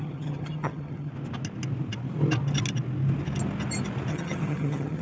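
Scattered metallic clicks and clinks of a spanner and parts being handled on a Fiat 640 tractor's clutch pressure plate assembly, over a steady low hum.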